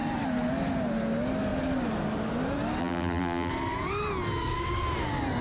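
FPV freestyle quadcopter's 2207.5-size 2550KV brushless motors and propellers whining as recorded onboard, the pitch sagging and rising with the throttle, with a sharp rise about four seconds in, over a rush of air noise.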